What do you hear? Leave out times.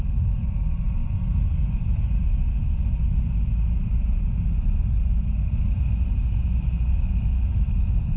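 Steady low rumble of a vehicle driving along an unpaved dirt road, with a faint steady high tone above it.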